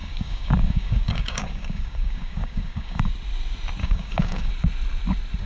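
Wind buffeting the camera microphone with a steady low rumble, over scattered short knocks and splashes of footsteps across wet rock and shallow seawater.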